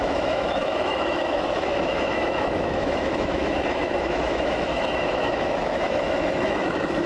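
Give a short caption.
Metra commuter train passing through a grade crossing while the crossing bells ring steadily.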